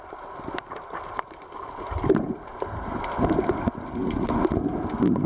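Muffled underwater sound through a camera's waterproof housing: water churning and bubbling, with scattered sharp clicks. It grows louder about one and a half seconds in.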